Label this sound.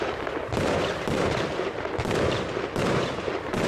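firework cake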